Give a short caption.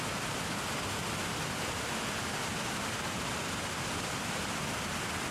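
Steady rushing of a large waterfall and rapids in flood, muddy water pouring over rocks.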